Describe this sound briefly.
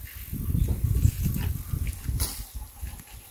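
Garden hoe scraping and chopping through dry soil, weeds and corn stalks in irregular strokes.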